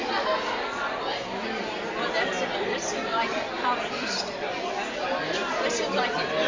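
Many people talking at once in a large hall: a congregation's chatter as they mingle and greet one another during the passing of the peace.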